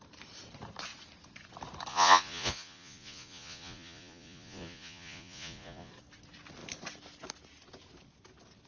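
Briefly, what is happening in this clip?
Handling noise from a handheld phone camera being carried and jostled.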